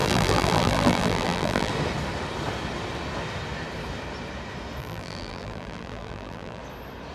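Tail end of a CSX mixed freight train rolling past on the rails, the last car a covered steel coil car; the sound of its wheels on the track fades steadily as it moves away.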